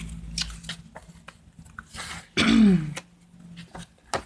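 Paper journal pages turned and handled, with soft rustles and clicks. A throat clearing about two and a half seconds in, falling in pitch, is the loudest sound.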